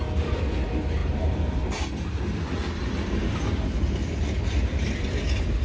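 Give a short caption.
Freight train rolling past close by: a steady low rumble of freight cars on the rails.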